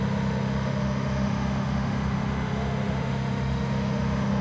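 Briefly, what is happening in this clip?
A heavy work truck's engine running steadily at a constant speed, a loud, even drone.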